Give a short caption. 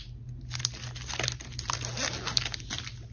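Plastic packets and wrappers crinkling and rustling as they are handled inside a small zippered pouch.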